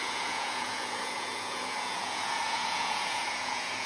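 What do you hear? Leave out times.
Hand-held hair dryer blowing steadily over a sheet of paper. Its sound swells slightly now and then as it is moved across the sheet.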